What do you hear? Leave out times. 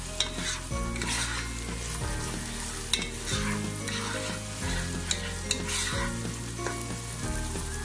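Sliced onions and onion paste frying in mustard and soybean oil, sizzling steadily, while a spatula stirs and scrapes the pan in many short, irregular strokes.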